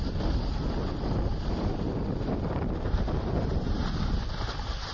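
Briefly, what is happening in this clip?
Wind buffeting the microphone while moving down a groomed ski slope.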